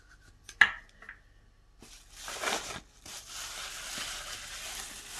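Thin plastic bag and packaging rustling and crinkling as they are handled, with a single sharp tap about half a second in.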